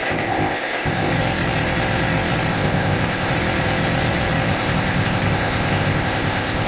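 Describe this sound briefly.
Steady engine-like machine drone with several even tones.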